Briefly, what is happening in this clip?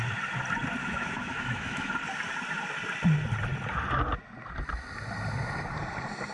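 Scuba diver breathing through a regulator underwater: a hissing inhale.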